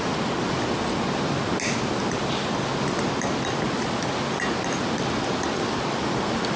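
A metal fork clicking and tapping against a plate while twirling spaghetti: one sharp click about one and a half seconds in, then several lighter clicks over the following few seconds, over a low steady room hiss.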